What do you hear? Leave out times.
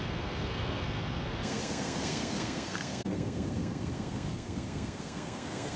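Ocean surf breaking, a steady rushing noise, with wind buffeting the microphone.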